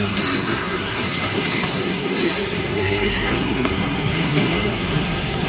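Horizontal metal band saw running with a steady mechanical hum and whine. A high hiss joins about five seconds in.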